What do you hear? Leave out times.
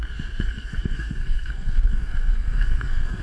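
A snowboard sliding and scraping over packed snow, with wind rumbling on the action camera's microphone.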